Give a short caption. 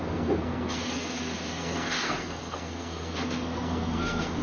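Inside a Hiroshima Electric Railway 800-series tram: a steady electrical hum, with hissing bursts of air.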